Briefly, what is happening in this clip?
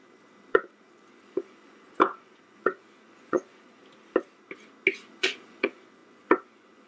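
Spatula scraping thick beer-bread batter out of a mixing bowl into a loaf pan: irregular short scrapes and taps against the bowl.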